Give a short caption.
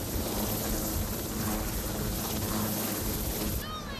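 Marine One, a Sikorsky VH-3D Sea King helicopter, running loud and close.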